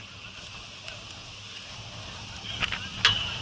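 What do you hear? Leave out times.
Outdoor ball hockey play: scattered sharp clacks of sticks and ball over a steady high hiss.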